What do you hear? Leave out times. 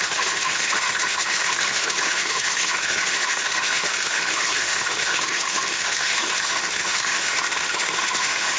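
Water gushing steadily through an aquaponics bell siphon as it drains the grow bed.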